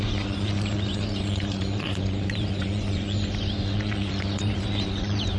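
Two cats chewing dry kibble: irregular sharp crunches and clicks. Birds chirp in the background over a steady low hum.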